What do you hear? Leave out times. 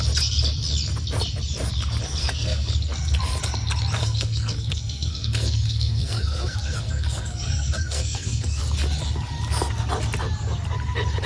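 A dog panting steadily over a low hum, mixed with small clicking eating sounds as chicken wings are bitten and chewed.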